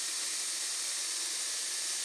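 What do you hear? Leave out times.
Cordless drill boring out a rivet in a rifle's steel receiver.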